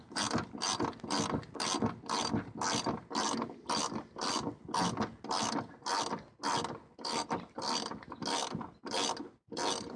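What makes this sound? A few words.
ratchet wrench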